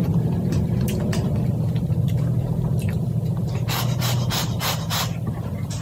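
People eating rice-noodle pansit bihon: chewing and slurping, with a quick run of about five short slurps or smacks around three and a half seconds in, over a steady low hum.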